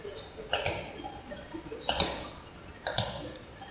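Computer mouse button clicking: three pairs of quick, sharp clicks about a second apart, against near silence.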